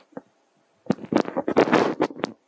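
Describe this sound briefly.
Baby macaque eating soft fruit up close: crackly chewing and rustling in several short bursts with quiet gaps between them.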